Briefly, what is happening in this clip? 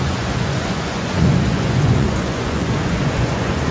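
Steady rain falling, with thunder rumbling.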